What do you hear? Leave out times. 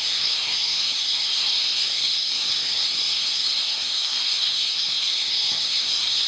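Angle grinder's diamond disc cutting into a granite countertop slab, a loud, steady, high-pitched screech.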